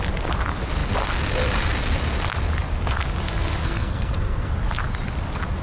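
Slow footsteps on dry, twig-strewn ground, about one step every two-thirds of a second, over a steady low rumble.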